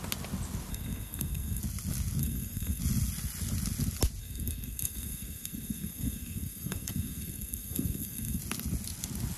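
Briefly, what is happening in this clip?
Wood campfire crackling and popping under chicken strips sizzling on a wire grill grate.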